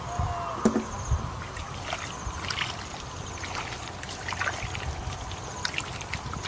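Hands sloshing and splashing in shallow muddy water, groping along the bottom for fish, with scattered short wet squelches and splashes.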